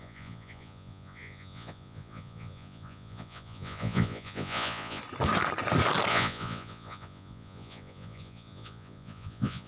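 Dry leaves and twigs rustling and crackling as they are handled on the forest floor beside a mole cricket burrow, loudest about midway, with a few short crackles near the end. A faint steady high-pitched whine runs underneath.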